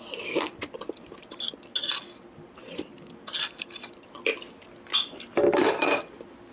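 A spoon clinking and scraping against a dish while scooping custard pudding: a handful of sharp separate clicks, with a longer scrape near the end.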